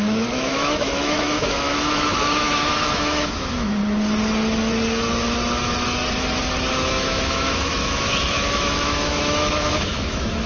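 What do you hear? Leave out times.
A cat yowling in long drawn-out calls inside a moving car, the pitch sliding slowly up and down with only brief breaks, over steady road rumble.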